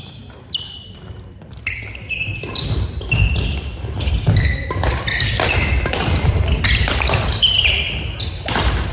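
Badminton rally on a sprung wooden sports-hall floor, starting about one and a half seconds in. Players' shoes squeak repeatedly on the court, with sharp strikes of rackets hitting the shuttlecock.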